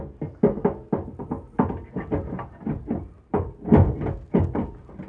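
Metal knocks and clunks from a replacement LG microwave magnetron being worked by hand into the oven's sheet-metal housing and hooked into place. A rapid, irregular string of knocks, the loudest about four seconds in.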